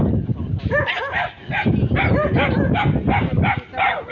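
A dog barking repeatedly: a quick run of short barks, about three a second, starting about a second in.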